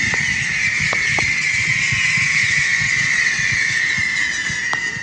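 Fireworks display: a sustained shrill whistle from a volley of whistling fireworks, sliding slowly down in pitch, with scattered pops and crackles underneath.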